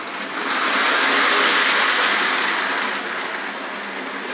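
HO scale model train rolling past on its track: a whirring rush of small wheels and motors that swells about a second in and fades as the train moves on.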